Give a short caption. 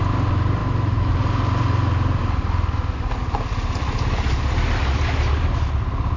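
Small-displacement motorcycle engine running steadily while being ridden, with a constant low rumble.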